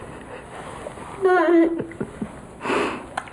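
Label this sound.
child voice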